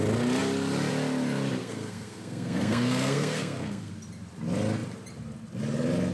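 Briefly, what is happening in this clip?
Suzuki Jimny 4x4's engine revving hard under load on a muddy climb, its pitch rising and falling again and again as the throttle is worked.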